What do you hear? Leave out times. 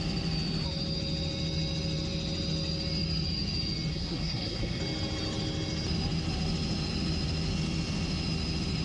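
Helicopter in flight, heard from inside the cabin: a steady loud drone of engine and rotor with a thin high whine that drifts slowly up in pitch.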